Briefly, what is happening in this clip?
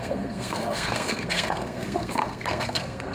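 Handball rally: the rubber ball is struck by hand and smacks against the concrete wall and court in a run of sharp, irregular cracks.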